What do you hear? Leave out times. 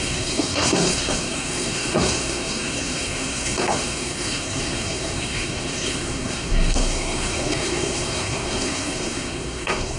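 Spatula stirring soya chunks and potatoes in a kadai, knocking and scraping against the pan at irregular moments over a low sizzle as the curry is sautéed in its masala.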